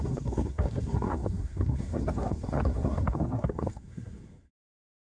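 Wind buffeting the microphone, a loud uneven low rumble broken by irregular crackles and thumps; it fades out and drops to silence about four and a half seconds in.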